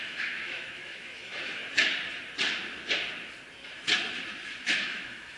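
Padel ball being struck by rackets and bouncing during a rally: a run of sharp pocks, about six strong ones in the second half with fainter ones before, each echoing briefly in the hall.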